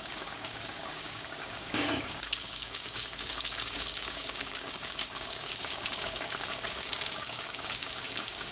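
Liquid rushing steadily with a fine crackle, becoming suddenly louder about two seconds in.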